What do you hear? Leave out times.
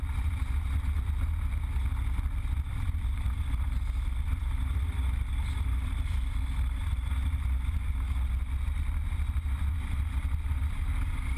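Yak-52's nine-cylinder Vedeneyev M-14P radial engine running steadily with the aircraft on the ground, heard from inside the cockpit, with air rushing past.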